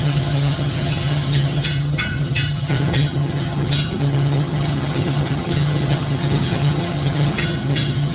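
Workshop machinery running with a steady low hum, with clusters of short metallic clanks about two to three seconds in and again near the end.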